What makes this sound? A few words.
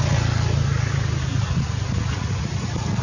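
engine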